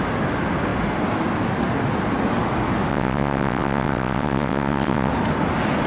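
Steady outdoor city background noise, mostly road traffic, with a short low hum right at the start.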